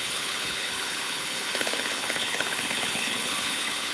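Electric hand mixer running steadily, its beaters whipping stiff cream with melted chocolate in a bowl. A fast rattle joins the motor's whir about two seconds in.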